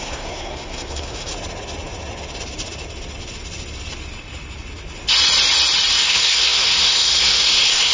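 A loud steady hiss of escaping steam starts suddenly about halfway through and runs for about four seconds: a pressure cooker of rice venting steam. Before it there is a quieter steady background with faint crackles.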